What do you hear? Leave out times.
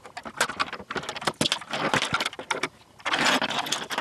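Screwdriver and hands working on a plastic toy housing: irregular clicks, scrapes and rattles as screws are backed out and the plastic bottom panel is lifted off.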